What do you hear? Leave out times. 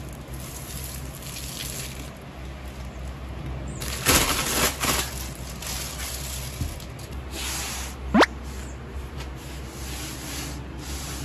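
Hands unpacking a rolled desk pad from a cardboard box on a wooden desk: cardboard and paper rustling and scraping.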